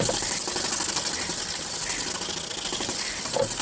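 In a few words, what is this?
sandpaper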